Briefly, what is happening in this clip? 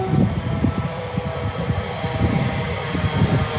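Elizabeth line Class 345 electric train running in and slowing alongside the platform, its motor whine and rail noise growing as it draws near.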